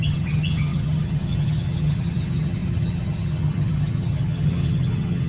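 A steady low rumble, with a few short bird chirps in the first second.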